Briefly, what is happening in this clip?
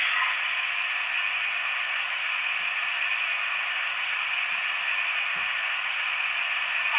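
Sound-fitted (DCC) model diesel train playing a steady recorded diesel engine note through its small onboard speaker.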